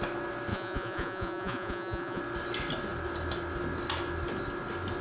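A few sharp metallic clicks and knocks as a pliers-type filter wrench grips and works a spin-on oil filter canister loose, over a steady hum.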